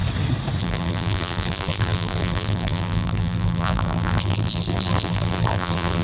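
Dry fallen leaves crackling and rustling under a macaque's hands and feet as it walks. The crackles come in short irregular clusters and grow busiest about two-thirds of the way through.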